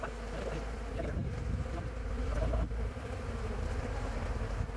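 Many honeybees buzzing around an opened hive, a steady drone. A low rumble runs under the buzz and cuts off sharply near the end.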